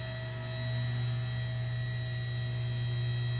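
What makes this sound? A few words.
vehicle lift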